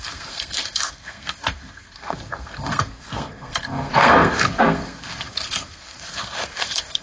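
Rustling and scraping in straw bedding under a ewe in labour, with scattered sharp clicks and a louder rushing noise, under a second long, about four seconds in.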